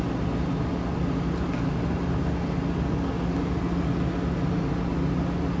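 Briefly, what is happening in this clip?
Steady low mechanical hum with a constant droning tone, from a running machine, with a couple of faint ticks.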